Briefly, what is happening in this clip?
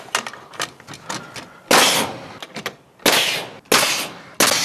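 Carpentry work fastening wood nailers to a barn girt.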